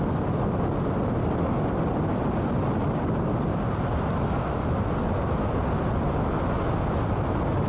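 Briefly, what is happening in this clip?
Steady rush of airflow buffeting a selfie-stick camera's microphone during tandem paraglider flight.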